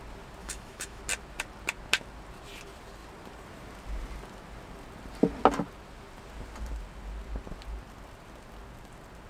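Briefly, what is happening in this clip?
A handheld gas lighter clicked repeatedly to light a small pocket stove: a quick run of six sharp clicks.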